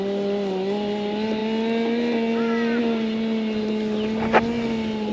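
A steady, low mechanical drone with a slightly wavering pitch, with a short chirp about halfway through and a sharp click near the end.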